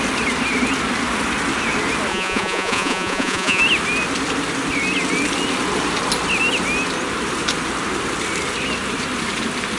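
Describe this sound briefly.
Birds chirping in short, scattered calls over a steady rushing background noise.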